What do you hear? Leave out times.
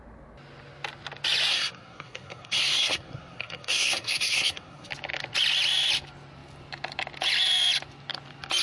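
Cordless electric screwdriver running in about a dozen short whining bursts as it backs out the air filter housing screws one by one.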